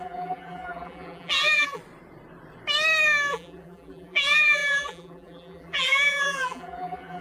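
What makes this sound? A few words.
cat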